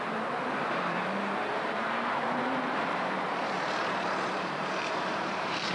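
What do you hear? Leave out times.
Distant big-city traffic noise.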